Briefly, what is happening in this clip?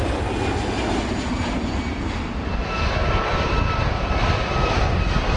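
Boeing 737 MAX 9's twin CFM LEAP-1B turbofans at takeoff power as the airliner accelerates down the runway.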